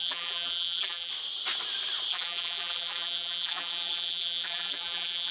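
A short-handled hoe chopping into dry soil and leaf litter, about eight even strokes, roughly one every two thirds of a second, as the ground around a tree's base is loosened. A steady high chorus of crickets or cicadas runs underneath.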